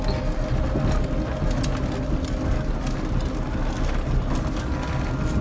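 Horse-drawn carriage rolling over paving: wheels rattling and clattering with hoof knocks, over a low steady drone. The clatter drops off suddenly near the end.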